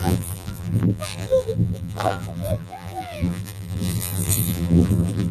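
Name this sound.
voice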